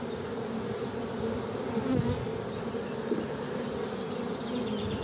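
Honeybee colony buzzing steadily in an opened hive, with a light knock about two seconds in as a wooden comb frame is lifted out.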